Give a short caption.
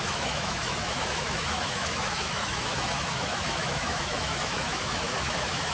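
Steady rushing noise of water, like rain falling on foliage.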